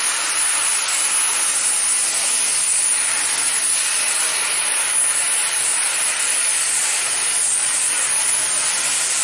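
Modified-class pulling tractor's big supercharged engine running at full power under load as it drags the weight sled, a loud, steady, continuous engine sound with a low hum that drifts slightly in pitch.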